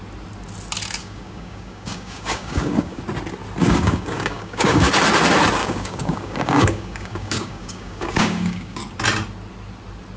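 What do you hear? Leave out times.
Handling sounds of slime-making materials: irregular crinkles, squishes and rustles, with two longer rustling swells and a couple of sharp clicks.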